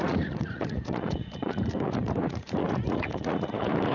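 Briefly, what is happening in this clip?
Wind buffeting the microphone of a camera carried high on a kite, in gusts that swell and ease, with rapid, uneven knocking and rattling throughout.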